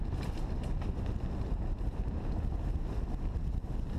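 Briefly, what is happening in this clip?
Wind buffeting the microphone and the tyres of a Trek Fuel EX 8 full-suspension mountain bike rumbling over a dirt and stony trail while riding fast downhill, with scattered knocks and rattles from the bike.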